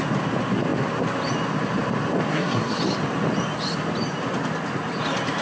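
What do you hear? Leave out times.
Miniature railway train running along its track, heard from the locomotive: a steady rumble of the loco and its wheels on the rails. Short high chirps come through now and then.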